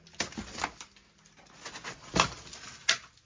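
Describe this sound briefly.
A few scattered knocks and thumps.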